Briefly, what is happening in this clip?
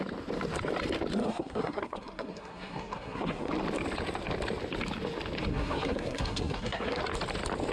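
Electric mountain bike riding fast down a loose rocky trail: tyres crunching and clattering over stones, the bike's frame and chain rattling, and wind buffeting the camera microphone.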